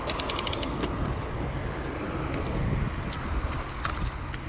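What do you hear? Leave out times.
Street traffic heard from a moving bicycle, with a steady low rumble of wind on a chest-mounted action camera's microphone and scattered small clicks and rattles.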